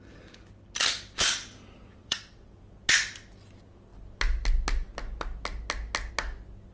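Gas blowback airsoft pistol, a WE Glock 19, going off with loud sharp cracks and a short hiss of gas, three times with a sharp click between, followed by a run of quick light clicks, about five a second, as the trigger and parts are worked.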